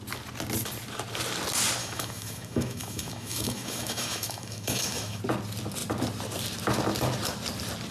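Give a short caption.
Nylon webbing straps and a fabric pouch being handled and threaded through a rigid MOLLE panel: rustling and scraping with scattered clicks and knocks.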